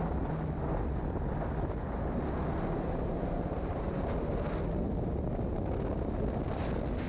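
Racing snowmobile engine running under throttle through a turn, heavily buffeted by wind on the microphone. Its note dips as the sled slows for the corner and climbs again near the end as it accelerates.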